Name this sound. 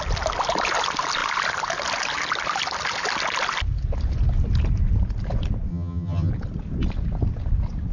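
fish splashing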